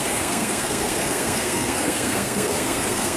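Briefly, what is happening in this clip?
Shallow rocky stream running over stones, a steady even rush of water.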